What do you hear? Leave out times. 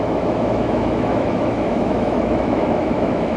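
Tokyo subway train running between stations, heard from inside the carriage.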